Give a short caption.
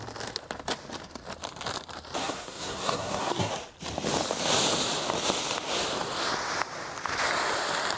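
Dry Humichar pellets poured from a plastic bag into the plastic hopper of a 3-point electric spreader: a steady rushing hiss of granules, with the bag crinkling and rustling.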